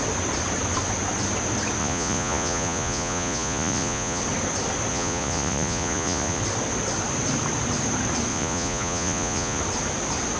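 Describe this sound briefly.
Insects trilling: one steady high-pitched tone with a fast, even pulse, unbroken, over a faint wash of outdoor background noise.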